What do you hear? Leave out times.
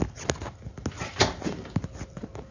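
Handling noises: short rustling and scraping sounds with light clicks.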